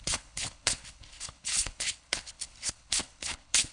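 A deck of oracle cards being shuffled by hand: a quick, slightly uneven run of short snaps as the cards slide and slap together, about three to four a second.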